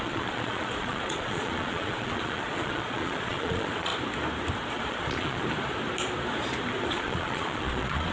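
Cooked crab being picked apart by hand and eaten: a handful of short, sharp clicks and cracks of shell, spaced a second or two apart, over a steady background hiss.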